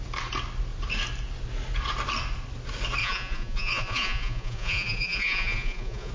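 Steel barrel insert of an old Daisy Red Ryder BB gun being screwed by hand into its greased barrel tube: a run of short, irregular scraping twists of metal threads, one louder stroke about two-thirds of the way through.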